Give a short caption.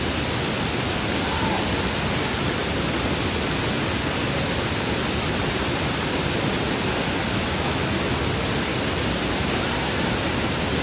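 Tirathgarh waterfall pouring into its plunge pool: a steady, loud rush of falling water.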